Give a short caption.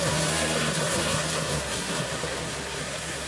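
Diesel engine of farm machinery running steadily.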